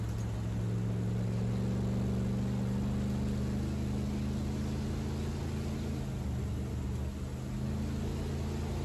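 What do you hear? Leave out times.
Ford 302 V8 engine of a 1982 F-150 pulling the truck along, heard from inside the cab as a steady low drone.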